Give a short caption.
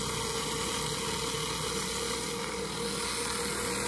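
Pressure washer surface cleaner running over paver stone: a steady spray hiss from its spinning jets with a constant whine, over the pressure washer's engine running.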